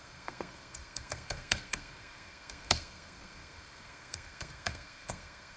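Typing on a computer keyboard: irregular runs of a few keystrokes at a time, with the sharpest single click about two and a half seconds in.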